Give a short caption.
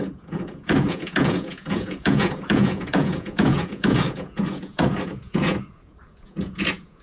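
Small metal hardware clinking and clicking as washers and bolts are handled and fitted to a chainsaw holder's mounting brackets on a snowmobile.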